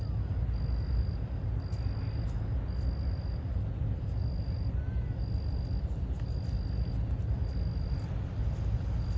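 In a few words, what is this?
cricket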